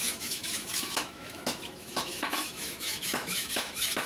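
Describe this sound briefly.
A curved steel knife blade being sharpened on a whetstone.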